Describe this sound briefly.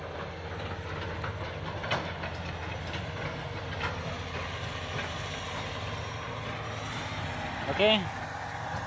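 Diesel engine of a hydraulic excavator running steadily, a low rumble with a fine, even pulse.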